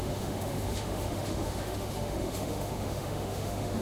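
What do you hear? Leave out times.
Shower water running steadily over the low, steady hum of a washing machine, with a faint patter of drops.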